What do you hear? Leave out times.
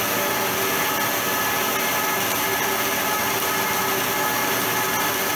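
Schaublin 52 milling machine cutting steel with a large end mill under power feed: a steady machining noise with a running whine of several steady tones.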